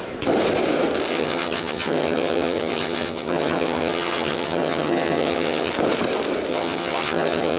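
Consumer aerial fireworks shells bursting in a series: about five sharp reports at irregular gaps of one to three seconds, each trailing off in a dense crackle.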